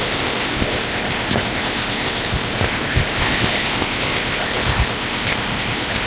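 Steady rush of stream water running over stones into a waterfall-fed natural pool, with a few short clicks scattered through it.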